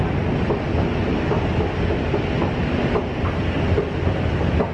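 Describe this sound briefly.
Escalator running: a steady mechanical rumble with irregular clicking and clacking from the moving steps.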